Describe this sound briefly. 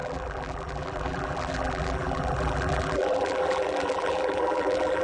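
CSX double-stack intermodal freight train passing.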